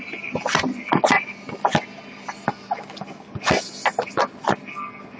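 A stack of 2014 Topps Prime football trading cards being flipped through by hand, each card slid off the stack with a short papery snap; about eight snaps come at uneven intervals.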